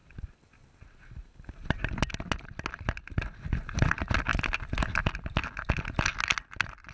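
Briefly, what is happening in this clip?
A dog running flat out over sand, heard from a camera strapped to its back: rapid, irregular paw strikes and the camera jolting with each stride, over a steady rumble of wind and movement on the microphone.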